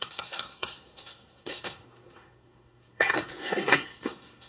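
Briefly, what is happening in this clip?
A spoon scrapes and knocks around the inside of an enameled cast-iron Dutch oven as thick stew is stirred.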